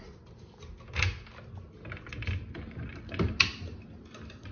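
A few scattered light taps and clicks, the two loudest about half a second in and a little past three seconds in.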